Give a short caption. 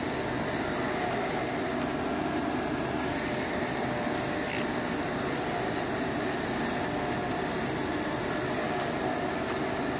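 Gerber automatic fabric cutter running: a steady, loud mechanical rush, mostly the vacuum table's blower holding down the plastic-covered fabric lay, with faint whines sliding in pitch from the cutting head and carriage as they travel over it.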